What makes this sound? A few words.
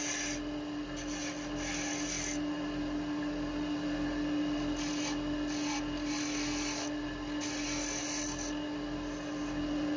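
wood lathe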